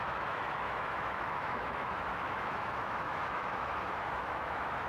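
Steady outdoor city ambience: an even rush of distant traffic noise with no distinct events.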